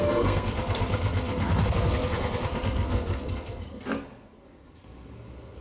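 Royal Enfield Bullet's single-cylinder engine running just after a kickstart, its first start after sitting for over a month, swelling and falling in loudness for about four seconds. Then comes a click and the engine sound drops to a much quieter, steady low rumble.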